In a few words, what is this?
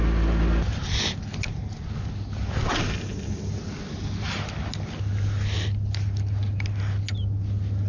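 boat motor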